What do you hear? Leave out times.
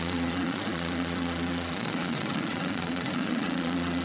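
1970 Evinrude Skeeter 440 snowmobile's opposed twin-cylinder two-stroke engine running.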